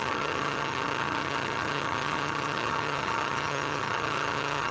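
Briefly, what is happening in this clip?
Aprilia RS125's 125 cc two-stroke single-cylinder engine running at a steady speed on a motorcycle roller dyno, driving the rear wheel on the drum.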